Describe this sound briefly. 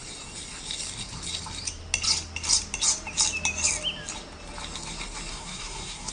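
Metal spoon rubbing and scraping in circles against a ceramic tile, blending yellow and blue pigment with water into a green watercolour paste.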